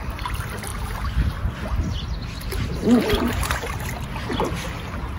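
Water splashing and sloshing in an inflatable backyard pool as a child swims across it, over a low rumble. About two and a half seconds in there is a brief voice-like sound.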